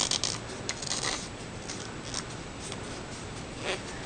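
Paper rustling and crinkling as a glued strip of paper is wrapped and pressed around a rolled-paper tube: a run of short, soft crackles, busiest in the first second or so.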